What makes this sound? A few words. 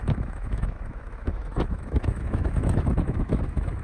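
wind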